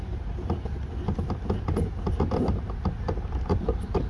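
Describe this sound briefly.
Small irregular plastic clicks and rustles as a Posi-Tap wire connector's cap is screwed down by hand onto turn-signal wiring, over a low steady rumble.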